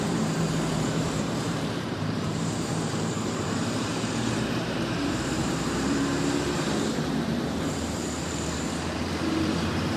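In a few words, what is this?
traffic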